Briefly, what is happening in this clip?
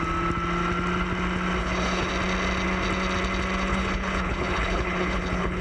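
Sport motorcycle engine running at road speed, its note dropping and rising a few times with throttle and gear changes through the curves, with heavy wind rumble over the bike-mounted microphone.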